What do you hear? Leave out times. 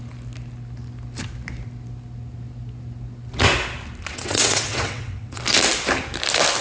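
Hands squishing, pressing and stretching a large lump of red slime.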